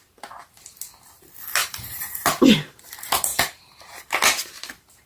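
Small packaging being handled and opened: irregular rustling and crinkling with sharp little clicks, loudest toward the end.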